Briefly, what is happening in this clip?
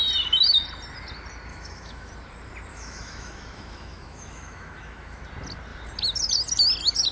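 Small songbirds chirping and trilling in several high-pitched bursts, with quieter gaps between them.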